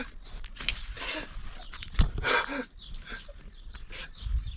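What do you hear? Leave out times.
Animal calls.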